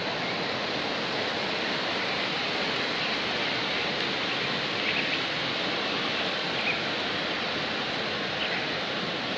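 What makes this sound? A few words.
dam spillway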